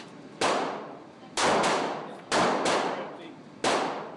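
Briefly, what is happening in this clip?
Semi-automatic pistol firing shot after shot, well over a dozen at uneven spacing, some in quick pairs and triples. Each crack rings out in a long echo inside the indoor range.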